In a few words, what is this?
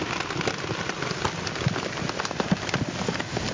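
falling rocks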